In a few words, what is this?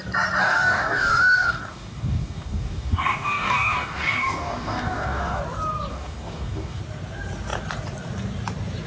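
rooster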